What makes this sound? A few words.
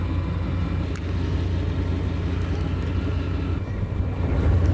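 plastic crushing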